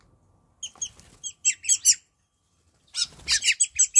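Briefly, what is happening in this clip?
Wattled starlings calling.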